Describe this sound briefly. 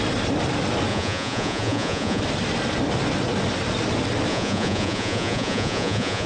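Steady, dense rain falling, its sound heaviest in the deep range, gently swelling and easing.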